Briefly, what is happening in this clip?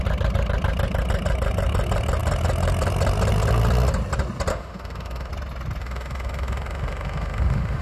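Two tractor engines working hard against each other under load: a Farmall M's 4BT Cummins four-cylinder turbo diesel and a John Deere G's two-cylinder engine, the exhaust pulsing rapidly.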